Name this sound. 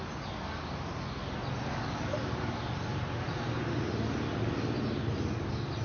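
vehicle engine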